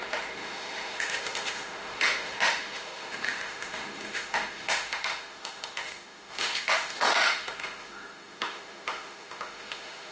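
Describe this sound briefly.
A Phillips screwdriver backing small screws out of a plastic toy's casing: scattered light clicks and taps of metal and plastic.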